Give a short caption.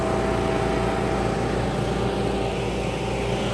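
Several gas-powered Stihl backpack leaf blowers and a wheeled walk-behind leaf blower running together at high speed while blowing leaves. The engine drone and air rush hold steady, with small rises and falls in loudness.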